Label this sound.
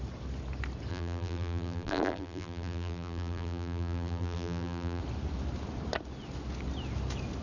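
knock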